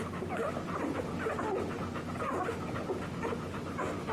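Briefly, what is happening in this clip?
Newborn English golden retriever puppies suckling from their mother: a continuous, irregular stream of small squeaks, grunts and sucking clicks.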